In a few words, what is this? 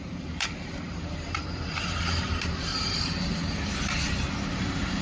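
remote controller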